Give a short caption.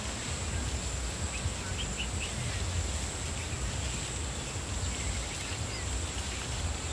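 Open-field ambience: a steady, high-pitched insect drone with scattered short bird chirps over a continuous low rumble.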